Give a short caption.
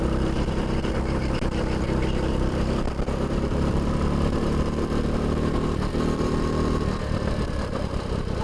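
Kart engine heard from the driver's seat, running steadily at speed.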